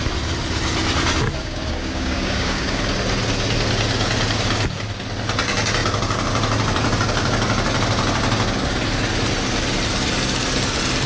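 Steady drone of a large river passenger launch's diesel engines under a broad rushing noise, changing abruptly about a second and a half and about four and a half seconds in.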